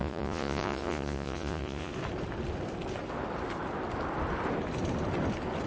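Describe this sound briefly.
Wind buffeting the microphone of a camera on a moving mountain bike, over tyres rolling on a gravel track.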